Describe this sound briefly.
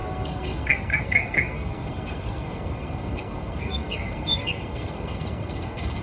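Several songbirds singing in spring woodland. Phrases of rapid repeated notes come and go over a steady low background noise.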